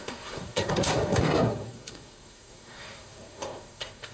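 A door being opened and closed, loudest about one to one and a half seconds in, followed by a few faint clicks.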